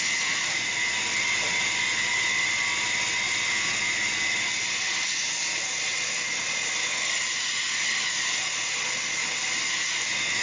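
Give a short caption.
Electric shop grinder running steadily with a constant whine, grinding a blade forged from a file.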